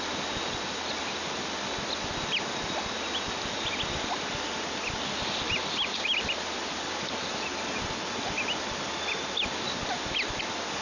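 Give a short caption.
Ducklings peeping in the nest: scattered short, high peeps coming in small flurries, over a steady hiss with a faint continuous whine.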